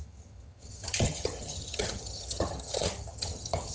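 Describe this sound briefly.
Rummaging with a plastic-wrapped pack of Spam cans: the wrapping crinkles and rustles, with many scattered light knocks and clicks as the cans are handled.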